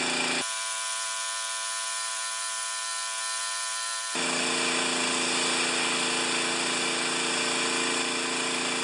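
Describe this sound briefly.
Gasoline engine of a 2,700 PSI BE pressure washer running with its pump under load, now running well after clearing a backfire.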